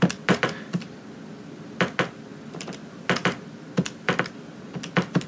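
Calculator keys pressed one after another, about sixteen sharp clicks in irregular clusters, as a subtraction (14 minus 11.56) is keyed in.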